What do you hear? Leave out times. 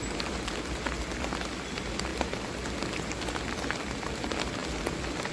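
Steady light rain falling: a continuous hiss of drizzle with fine pattering of many small drops.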